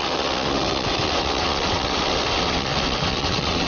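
Paramotor engine and propeller running steadily in flight: an even drone with a loud rushing of air over it.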